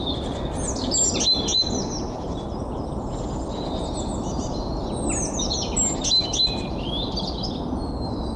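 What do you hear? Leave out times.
Many small birds chirping and twittering at once: short, rapid, high calls overlapping throughout, with a few louder chirps standing out now and then, over a steady low background noise.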